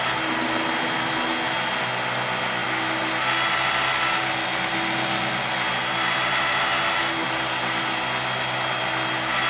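Work Sharp powered belt knife sharpener running steadily, its small electric motor driving the thin abrasive belt at an even pitch while a knife blade is drawn through the 20-degree guides on alternating sides. The level swells slightly a few times as the blade passes.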